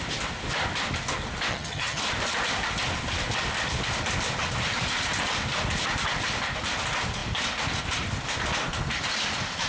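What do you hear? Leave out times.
Strong wind buffeting the microphone.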